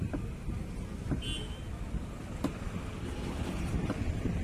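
Knife chopping fish on a wooden chopping block: four sharp chops about a second apart, over a steady low rumble.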